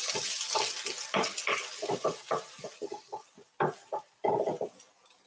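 Diced zucchini and onion sizzling in a pan while a utensil stirs them, knocking and scraping irregularly against the pan. The sizzle fades after a couple of seconds, and the stirring stops about five seconds in.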